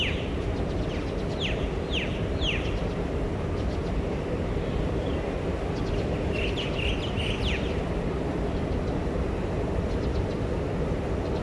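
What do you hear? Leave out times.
A bird calls in three bouts of quick, falling chirps.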